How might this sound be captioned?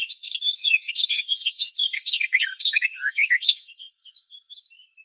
Sound effects > Animals
A recording of a Garden Warbler. Edited using RX11.